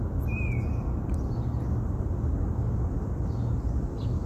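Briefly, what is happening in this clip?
Outdoor ambience.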